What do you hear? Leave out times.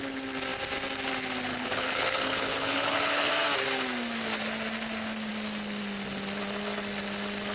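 Onboard sound of a sport motorcycle's engine at racing speed on track, its note climbing hard under acceleration and dropping sharply at gear changes and braking for corners.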